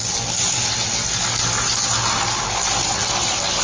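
Jalebi batter deep-frying in hot oil and ghee in a wide pan: a steady sizzling hiss with small crackles as fresh batter is piped into the oil.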